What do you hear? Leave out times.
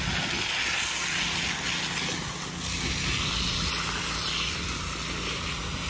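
A truck engine runs steadily under the hiss of a fire hose spraying water.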